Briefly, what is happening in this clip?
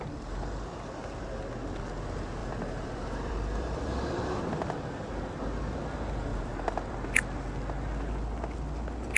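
Outdoor ambience while riding a bicycle.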